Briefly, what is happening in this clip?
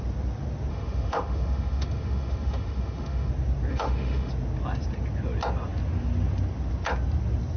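Several sharp metallic clicks of hand tools on the heater hose and its fittings under a school bus, over a steady low rumble.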